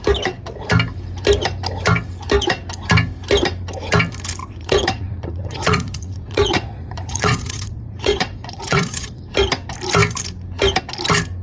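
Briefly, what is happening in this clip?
Throttle linkage of a Quadrajet four-barrel carburetor worked open and let snap shut by hand, over and over, making a run of sharp metallic clicks, often in quick pairs. Each stroke works the accelerator pump, pumping it down until its fuel squirt peters out.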